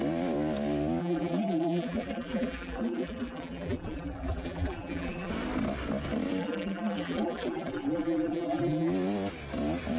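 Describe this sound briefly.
Off-road dirt bike engine revving up and falling back again and again as the rider works the throttle over rough trail.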